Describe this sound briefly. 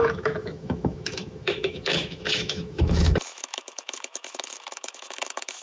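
Small kitchen handling sounds of making a cup of Buldak spicy instant noodles: sauce packets rustling and being opened.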